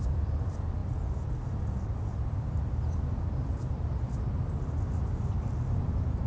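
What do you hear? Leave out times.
Marsh ambience: a steady low rumble with faint, high-pitched chirps and ticks scattered over it.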